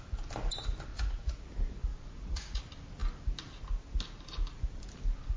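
Light, irregular clicks and taps of a screwdriver working the small screws on a Sirius XM satellite radio's circuit board.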